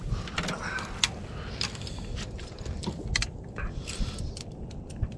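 Scattered small clicks and rattles over a low rumble as a chain pickerel is handled and unhooked in a landing net.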